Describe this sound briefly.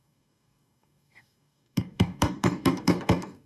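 Hammer tapping steel nails into a wooden board.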